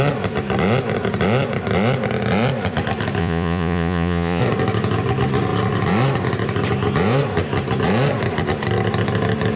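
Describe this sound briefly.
Snowmobile engine running hard and revved up and down again and again.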